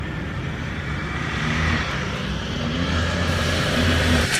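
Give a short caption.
A four-wheel-drive vehicle's engine working up a steep track, its note stepping up and down as the driver revs, and gradually getting louder.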